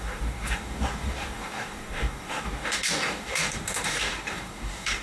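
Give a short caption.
Golden retriever panting, with scattered sharp clicks and knocks as its claws and paws land on the wooden desk.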